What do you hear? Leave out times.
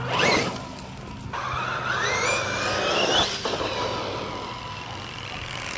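Electric motor of a Losi Lasernut RC truck whining as it is driven, the pitch rising and falling several times as it speeds up and slows.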